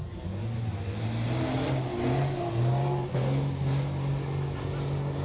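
Iveco Trakker Dakar rally truck's diesel engine revving as the truck is driven hard in circles. The pitch climbs from about one to three seconds in, then holds at high revs.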